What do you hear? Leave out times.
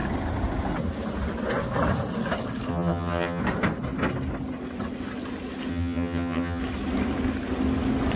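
Diesel engines of a crawler bulldozer and a Doosan crawler excavator running under load, with a steady hum. Scattered knocks and scraping come from the blade and bucket shifting big slabs of broken rock.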